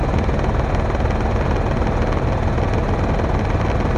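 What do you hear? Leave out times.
Helicopter in steady flight, heard close up from its side: constant, loud rotor and engine noise that does not change.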